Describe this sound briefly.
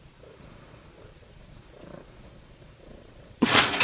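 A cat purring softly and steadily, with a couple of faint high squeaks.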